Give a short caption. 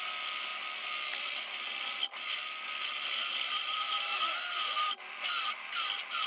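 Benchtop drill press driving a metal-cutting hole saw through a sheet-steel door: a steady scraping cut with a wavering, squealing whine.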